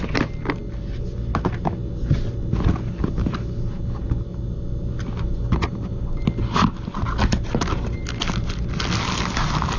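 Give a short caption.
Packaging being handled during an unboxing.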